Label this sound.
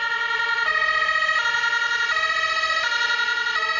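siren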